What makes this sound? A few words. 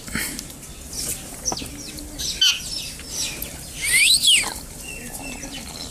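parakeet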